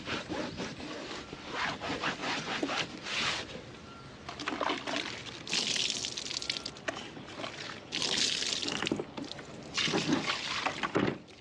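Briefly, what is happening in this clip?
Soapy towel scrubbing and wiping a plastic kayak deck and its rubber mats in uneven strokes.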